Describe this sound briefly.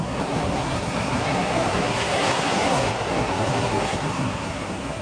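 Small waves breaking and washing up over a sandy beach.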